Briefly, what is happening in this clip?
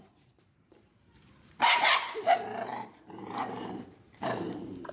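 A two-month-old Italian greyhound puppy barking: about ten sharp barks in four or five short clusters, with brief pauses between them.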